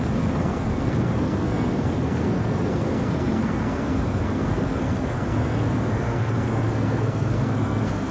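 Small boat motor running steadily at speed, a constant low engine hum mixed with the rush of water and wind.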